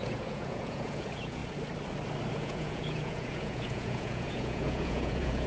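Fast, swollen floodwater rushing in a canal, a steady rush of water. A low rumble grows toward the end.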